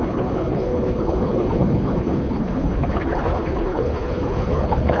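Underwater ambience: a steady low rumble and hiss with scattered faint clicks and gurgles.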